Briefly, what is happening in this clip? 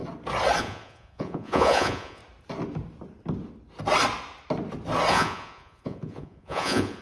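Hand plane shaving the wooden outer stem of a small boat hull in repeated short rasping strokes, carving the stem down to match the keel's profile.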